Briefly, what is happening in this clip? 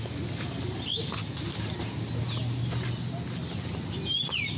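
Outdoor rural ambience with birds giving short, down-slurred chirps a few times.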